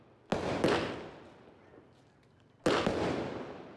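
Multi-shot fireworks cake firing: two pairs of sharp bangs about two seconds apart, each bang trailing off in an echo.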